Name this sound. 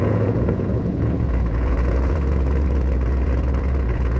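car exhaust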